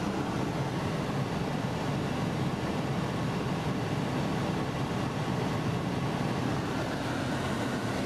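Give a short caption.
GM Astra's cabin blower fan running at high speed with the air conditioning switched on, a loud steady rush of air from the dashboard vents over the running engine.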